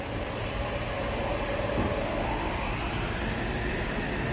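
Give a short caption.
Yokohama Municipal Subway 3000R-series train departing: its Mitsubishi IGBT-VVVF inverter drive gives a whine that rises in pitch as the train accelerates, over a steady rumble of wheels on rail.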